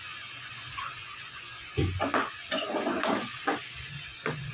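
A spatula stirs potato curry in a nonstick pan, scraping and knocking against the pan several times from about one and a half seconds in, over a steady hiss of the curry cooking.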